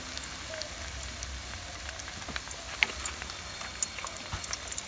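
Egg-battered fish fillet frying in a pan of hot oil: steady sizzling with scattered small pops and crackles.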